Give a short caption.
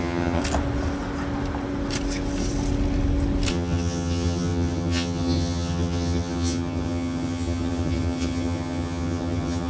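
Car engine idling steadily, its exhaust piped through a hose into an inflatable exhaust-jack bag, giving a constant low hum. Short sharp clicks and scrapes come and go over it.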